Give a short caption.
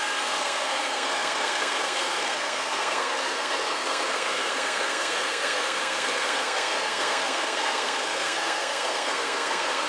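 Handheld blow dryer with a concentrator nozzle running steadily, blowing hot air onto hair held over a round brush. It is heating a brushed crease along a part to set a ridge for volume.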